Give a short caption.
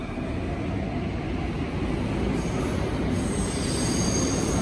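Bucharest Metro train running past.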